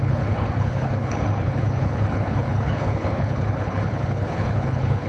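A vehicle engine running steadily at close range, giving a loud, even low rumble.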